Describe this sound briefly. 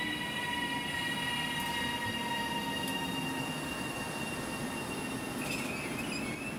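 Electric multiple-unit trains running along a platform. First a class 331 electric unit passes with a high traction whine that drops slightly in pitch.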